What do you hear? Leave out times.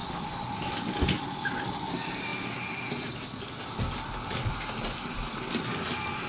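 Battery-powered BRIO toy trains whirring along wooden and plastic track, with frequent clicks and knocks as wheels cross track joints and the trains are handled.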